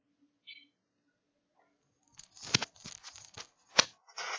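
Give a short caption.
Sharp crackling and clicking noise coming through a video-call microphone, in three short clusters with quiet gaps between.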